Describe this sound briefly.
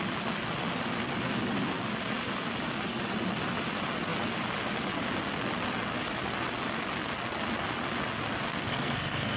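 Boeing 777 jet engines running at taxi power as the airliner taxis past, a steady rushing hiss mixed with heavy rain.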